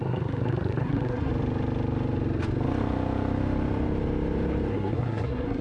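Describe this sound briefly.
2006 Arctic Cat 500 ATV's single-cylinder four-stroke engine running while being ridden.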